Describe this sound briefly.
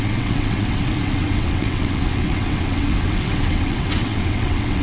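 Steady cabin noise inside a Boeing 787 Dreamliner on the ground, a low engine hum under an even rush of air, with a couple of faint clicks.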